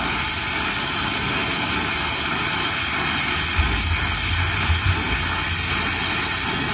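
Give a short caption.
Brazing torch flame hissing steadily as it heats a copper refrigerant line at a filter drier joint from below.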